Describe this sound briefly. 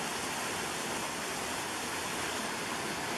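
Woodland brook pouring over rock ledges and small cascades.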